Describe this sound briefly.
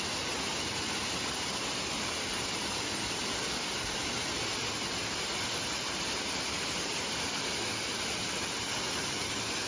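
A waterfall's falling water rushing loudly and steadily, a dense unbroken wash of sound.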